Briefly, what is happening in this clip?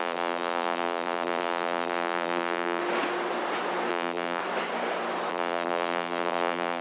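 Metrolink bilevel passenger coaches rolling past at a station platform, their wheels clicking over the rail joints, with a steady low hum underneath.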